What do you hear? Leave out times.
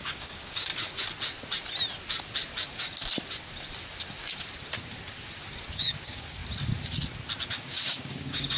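Corn husk being torn and peeled off an ear of corn, quick crackling rustles, over birds chirping.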